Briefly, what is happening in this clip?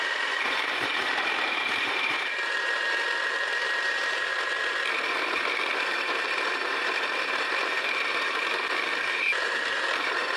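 Vertical milling machine face-milling a metal workpiece with a fly cutter: a steady machining noise with a ringing whine in it, broken by a few short drops in level.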